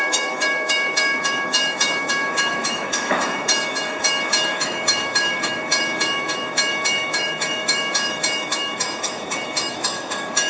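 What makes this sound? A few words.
crossing bell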